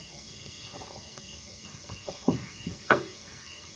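Large green leaves, banana leaves by the look of them, rustling and crinkling as they are folded and pressed by hand. The handling sharpens into a few crackles past the middle and one louder crack about three seconds in. A cricket chirps steadily behind, about three chirps a second.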